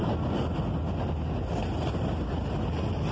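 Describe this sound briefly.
Train of R32 subway cars, a refuse-train car at the rear, rolling past on elevated track: a steady rumble and clatter of wheels on the rails.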